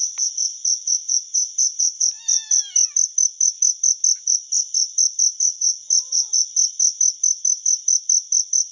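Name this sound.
cricket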